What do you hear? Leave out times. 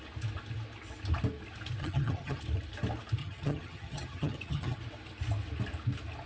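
Water running from a kitchen tap into a sink, with frequent knocks and clatter of handling.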